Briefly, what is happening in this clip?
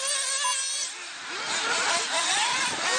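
Several 1/8-scale nitro RC buggies' small glow engines running at once, a high whine whose pitch keeps rising and falling as each buggy accelerates and backs off around the track.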